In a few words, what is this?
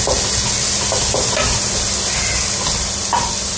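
frying pan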